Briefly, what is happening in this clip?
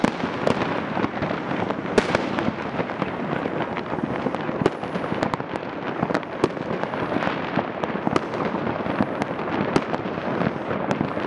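Many aerial fireworks going off at once: a dense, unbroken barrage of overlapping bangs and pops.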